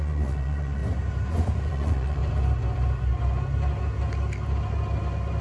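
An electric winch pulling a heavy truck out of a ditch under load: a faint steady motor whine over a steady low rumble of running vehicle engines.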